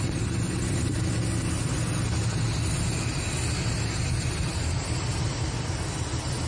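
A steady low rumble with a light hiss above it, unchanging throughout.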